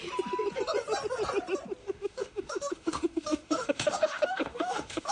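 Women laughing hard in a long run of rapid, breathy ha-ha pulses, with scattered sharp knocks and clacks mixed in.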